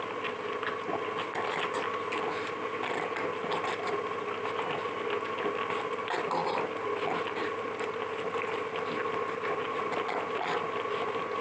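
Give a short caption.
A pug licking and biting at an orange ice lolly on a stick: irregular wet smacks and small crunches, over a steady background hum.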